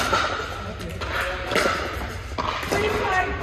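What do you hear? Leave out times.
Pickleball paddles hitting a hard plastic ball during rallies.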